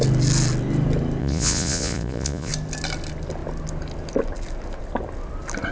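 A man drinking from a large glass in long gulps and swallows, with a low hum in the first half and a couple of small sharp clicks near the end.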